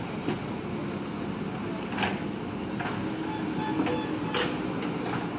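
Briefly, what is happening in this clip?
JCB 3DX backhoe loader's diesel engine running steadily under load as the backhoe digs and swings.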